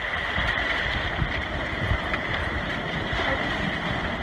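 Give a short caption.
Sea surf washing and sloshing among large rocks, with wind buffeting the microphone in a constant low rumble.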